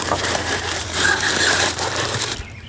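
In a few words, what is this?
tissue paper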